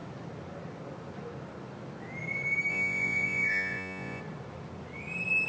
Soundscapes > Urban
flute of Knive Sharpner
The sound of a knife sharpener announcing its service in Mexico City.
Flute, pansflute, street